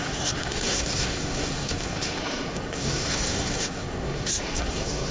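Felt-tip marker drawing along the edge of a paper stencil: a faint scratching of the tip in several short strokes, one a little louder about four and a half seconds in.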